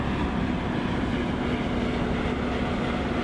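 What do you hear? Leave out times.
Case IH 8240 combine harvester running under load while harvesting wheat: a steady, dense machine drone of engine and threshing gear with a constant hum through it.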